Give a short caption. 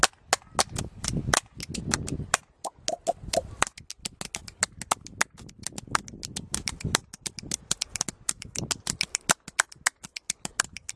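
Samba rhythm played as body percussion by two performers: a fast, busy run of sharp hand claps and slaps on the body.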